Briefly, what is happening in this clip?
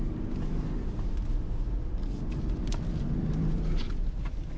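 Toyota Land Cruiser 300's 3.3-litre twin-turbo V6 diesel running while driving off road, over a heavy low rumble; the engine note swells and shifts in pitch a couple of times.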